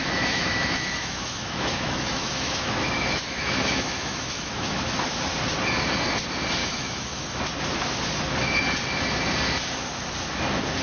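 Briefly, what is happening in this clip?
Sawmill edger infeed machinery running: a steady mechanical din of chain transfers and feed rolls moving boards.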